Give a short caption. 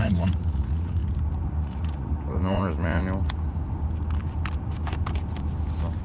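1985 Oldsmobile Delta 88 engine idling steadily after warming up, heard from inside the cabin, with the rustle and clicks of the owner's manual's pages being leafed through.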